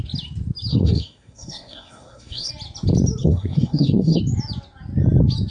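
Small birds chirping in quick, repeated high twitters, over recurring louder bursts of low, muffled sound.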